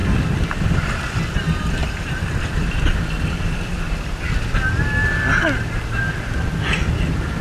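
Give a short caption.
Steady low rumble of wind and water around a small boat at sea.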